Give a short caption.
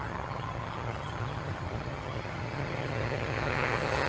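Road traffic passing.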